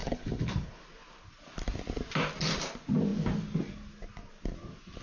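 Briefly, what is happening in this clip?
Irregular knocks, clatters and rustles.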